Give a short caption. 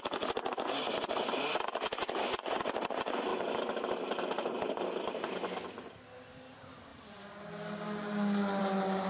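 Ford Sierra RS Cosworth's turbocharged four-cylinder engine running loud at a standstill, with constant sharp crackles and pops.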